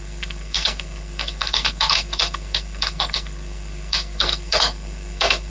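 Typing on a computer keyboard: faint, irregular key clicks in quick runs, starting about half a second in.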